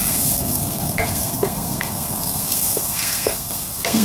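Chopped garlic sizzling in hot oil in an iron kadai, a wooden spatula stirring it and scraping the pan with a few light clicks. A brief, louder voice-like sound cuts in near the end.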